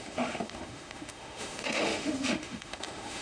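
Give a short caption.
Dry firewood and palm leaves rustling and cracking as they are handled to feed a cooking fire.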